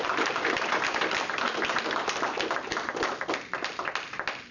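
An audience applauding, many hands clapping in a dense patter that thins out over the last second and stops, with one last clap near the end.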